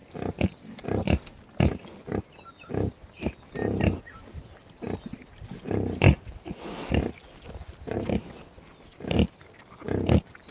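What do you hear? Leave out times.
Nursing sows grunting to their suckling piglets.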